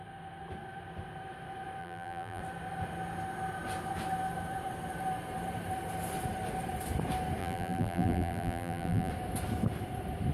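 SBB Cargo International electric locomotive approaching and passing with a steady whine, followed by freight wagons carrying tank containers rolling by. The wheel rumble grows steadily louder, with irregular clacks of wheels on the track in the second half.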